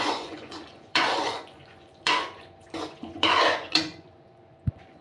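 Steel spoon stirring and scraping cooked macaroni around a metal kadhai: about five quick scraping strokes in the first four seconds, then quieter.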